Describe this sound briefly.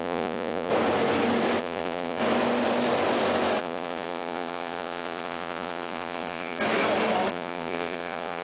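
Several slingshot race car engines running hard as the small cars lap a dirt oval. Their pitches rise and fall as they accelerate and pass.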